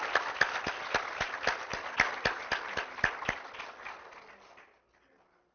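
Audience applauding, with a few sharp individual claps standing out. The applause thins out and stops about four and a half seconds in.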